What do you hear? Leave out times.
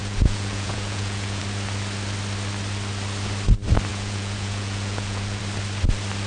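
Steady electrical hum and hiss with no recorded sound, as on a transfer of silent film. A few low thumps break it.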